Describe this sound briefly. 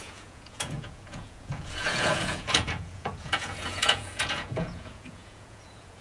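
Steel tape measure being pulled out and laid along a wooden board, its blade rasping and clicking over the wood. A few sharp knocks come from handling on the wooden deck.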